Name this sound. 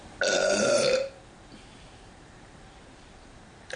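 burp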